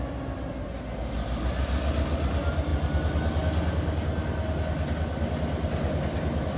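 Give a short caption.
Norfolk Southern diesel freight train passing close by: a locomotive's engine rumble and the clatter of covered hopper cars' wheels on the rails, with a few sharp clacks.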